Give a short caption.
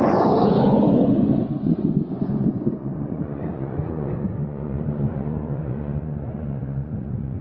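Jet aircraft engines running.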